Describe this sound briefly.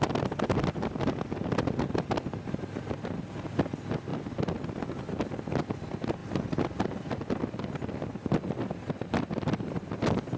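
Wind buffeting hard on the microphone of a camera on a moving motorcycle, with the motorcycle's engine and road noise underneath.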